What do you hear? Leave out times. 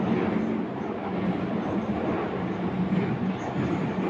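Interior noise of an 81-722.1 metro car running between stations: a steady rumble and wheel noise with a low hum under it. The wheels clack over rail joints a few times.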